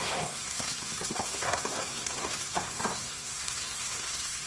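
Food sizzling in a frying pan on the stove: a steady hiss with a few faint clicks.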